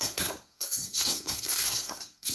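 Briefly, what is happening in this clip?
Plastic pieces of a toy train cracking, snapping and clattering under the rubber soles of Nike Air Force 1 sneakers as they are stepped and ground into the pile. The crunching comes in irregular bursts of rapid clicks, with a few short pauses.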